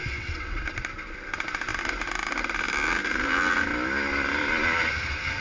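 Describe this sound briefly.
Two-stroke ČZ motocross motorcycle heard on board, its engine revving up and down through the gears as it rides a dirt track.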